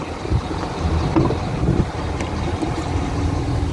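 Rear door latch of a 2019 Ford F-450 pickup clicking open about one and a half seconds in, with a smaller knock about half a second later, over a low steady rumble.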